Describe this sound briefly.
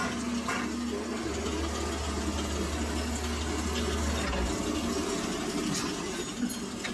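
Hammer blows on a steel workpiece held in a lathe's three-jaw chuck.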